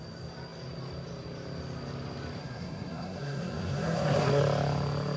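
Kawasaki Z300 parallel-twin with an aftermarket Akrapovic full-carbon exhaust riding past: the exhaust note grows steadily louder, peaks about four and a half seconds in as the bike passes, then begins to fall away.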